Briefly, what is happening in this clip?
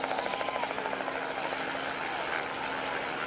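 Helicopter overhead, its rotor making a steady, rapid chopping.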